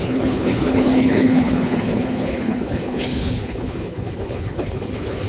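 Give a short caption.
A moving passenger train's coaches heard from the open doorway: a steady rumble of wheels on the track with some clatter.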